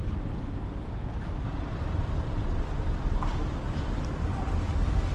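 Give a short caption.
Outdoor street ambience.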